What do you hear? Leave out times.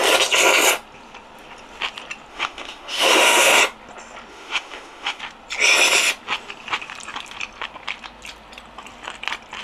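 Close-miked eating sounds: a rapid run of wet chewing and mouth clicks from someone eating gan-jjajang noodles and rice.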